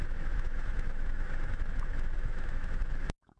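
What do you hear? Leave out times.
Sound picked up by a camera going underwater.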